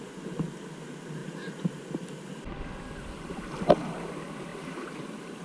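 River water lapping and gurgling right at an action camera held low at the water's surface on a floating inner tube, with a few sharp knocks, the loudest about three and a half seconds in.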